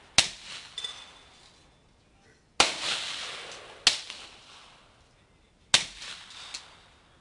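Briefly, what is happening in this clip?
AR-15 rifle in .300 Blackout firing subsonic rounds.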